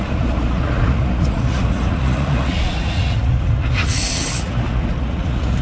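Boat engine running steadily with a low drone, under wind rushing on the microphone. A short hiss about four seconds in.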